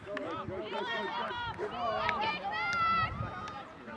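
Several high-pitched voices shouting and calling out over one another during field hockey play, with one long held call near the end. A few sharp clacks of field hockey sticks on the ball cut through the shouting.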